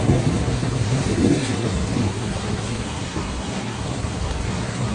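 Steady rushing and low rumbling of a hail-laden flash flood flowing across open ground, with thunder rolling under it. Slightly louder in the first second.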